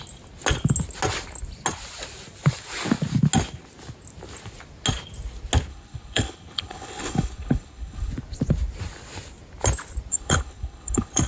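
A series of sharp knocks in short runs, about two a second, with pauses between the runs.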